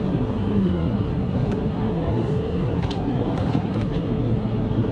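2009 Mazda5's 2.3-litre four-cylinder engine running steadily under load in third gear, mixed with steady road and tyre noise.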